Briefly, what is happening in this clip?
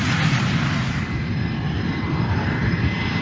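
Jet engine of a Saab Gripen E fighter (a single General Electric F414G turbofan) running while the aircraft taxis, a steady rumble and hiss.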